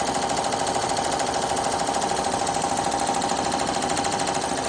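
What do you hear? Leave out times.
Multi-needle computerized embroidery machine sewing on sequins with its sequin device, running at a fast, steady stitching rate.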